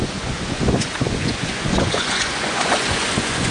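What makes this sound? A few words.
floodwater splash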